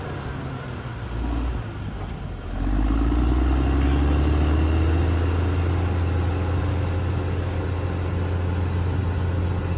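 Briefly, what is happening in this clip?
Caterpillar D6R XL bulldozer's diesel engine working.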